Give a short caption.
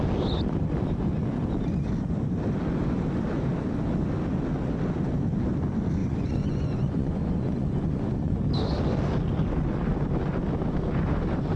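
Wind rushing over the microphone: a loud, steady rumble.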